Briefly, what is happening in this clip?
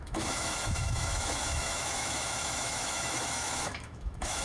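Electric winch motor whining steadily as it drags a heavy log onto the sawmill bed.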